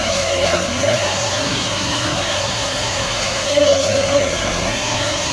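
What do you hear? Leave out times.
Hightop HT430 mini tracked skid steer loader's engine running steadily, its pitch dipping briefly several times as the loader arm and tracks are worked.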